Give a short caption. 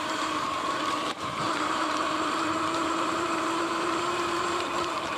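Sur-Ron X electric dirt bike's motor whining under wind and tyre noise.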